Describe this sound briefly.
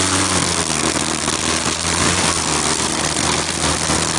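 Corded electric string trimmer (weed eater) running as it cuts weeds, its motor pitch wavering up and down with a steady whirring hiss from the spinning nylon line.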